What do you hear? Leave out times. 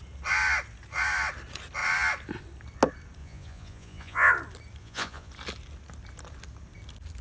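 Crows cawing: about eight harsh caws in short groups.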